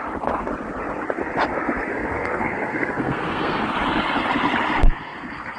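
Steady rustling noise from wind and handling on a phone microphone, with one sharp, very loud bang about five seconds in and two faint clicks earlier.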